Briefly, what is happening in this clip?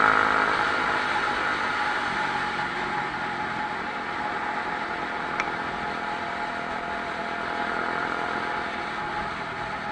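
Motorcycle engine running steadily while riding along a road.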